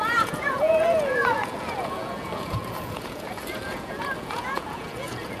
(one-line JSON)
{"title": "Nida, Lithuania - Nida Centre Sculpture", "date": "2016-08-01 20:59:00", "description": "Recordist: Saso Puckovski. Centre of Nida, public park, the recorder was placed on top of the metal sculpture on a usual day. Random tourists, people walking, bikes. Recorded with ZOOM H2N Handy Recorder, surround mode.", "latitude": "55.31", "longitude": "21.01", "altitude": "4", "timezone": "Europe/Vilnius"}